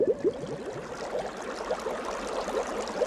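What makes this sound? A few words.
water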